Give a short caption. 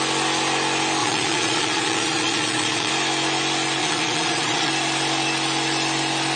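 Makita jigsaw running steadily as it cuts through a wooden board.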